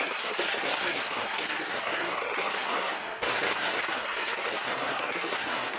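Sustained rapid automatic gunfire, a dense unbroken rattle, with a sudden change in the sound about three and a half seconds in.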